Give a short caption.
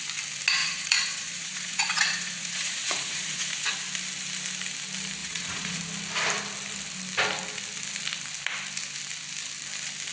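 Fried rice sizzling in a wok as it is stirred: a steady frying hiss.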